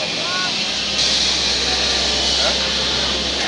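Low steady engine drone, starting about half a second in and cutting off just before the end.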